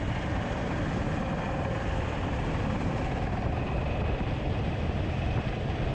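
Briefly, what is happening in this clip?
A Sodi rental kart racing on track, heard onboard: the small kart engine runs hard under a dense, steady rush of wind and road noise, with its note shifting in pitch.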